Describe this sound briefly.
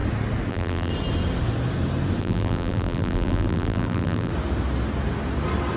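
Heavy road traffic.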